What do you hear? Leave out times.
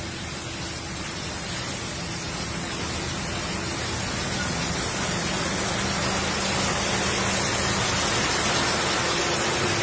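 Road and wind noise from a moving car passing a heavy-haul truck convoy.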